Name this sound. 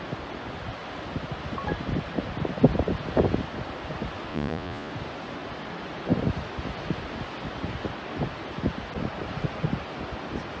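wind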